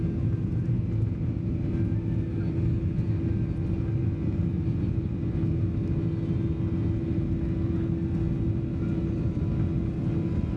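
Boeing 737-800's CFM56-7B jet engines at takeoff thrust, heard from inside the cabin during the takeoff roll: a steady, loud low drone with one held tone running through it.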